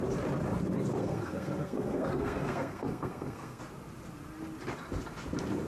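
Candlepin bowling alley ambience: a low, steady rumble with faint indistinct voices behind it, quieter a little past the middle.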